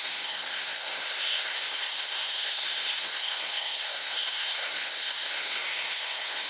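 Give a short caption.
Electric angle grinder with a grinding wheel grinding down the rough plasma-cut edge of a hole in a steel car frame bracket. It gives a steady grinding hiss, with a motor whine that sags and recovers as the wheel is pressed into the metal and eased off.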